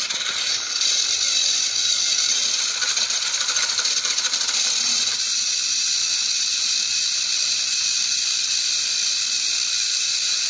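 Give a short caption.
Clicks and clatter of toy trains being handled and set on plastic track.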